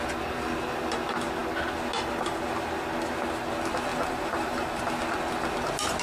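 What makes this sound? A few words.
power tools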